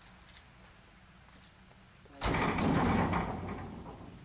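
A sudden loud clatter about two seconds in, rattling and fading away over about a second and a half.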